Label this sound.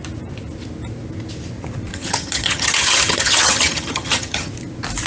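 card pack wrapper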